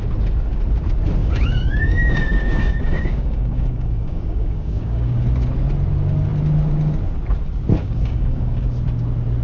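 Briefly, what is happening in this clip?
Off-road vehicle engine running over a trail, its low note stepping up and down with the throttle.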